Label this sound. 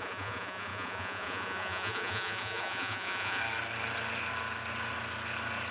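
milling machine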